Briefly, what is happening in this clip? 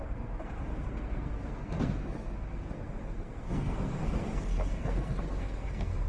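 City street traffic heard from a moving bicycle.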